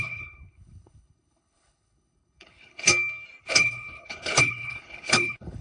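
A manual T-post driver slams down onto a steel T-post, driving it into the ground: ringing metallic clangs, one just after the start, then four more about two-thirds of a second apart after a short pause. Softer low thumps follow near the end.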